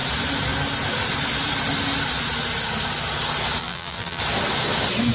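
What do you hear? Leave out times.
Compressed-air gravity-feed paint spray gun hissing steadily as paint is sprayed onto a car body.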